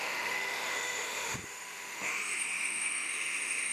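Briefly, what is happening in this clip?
Battery-powered brushless mini vacuum-blower switched on.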